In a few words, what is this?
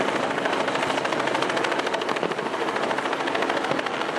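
fireworks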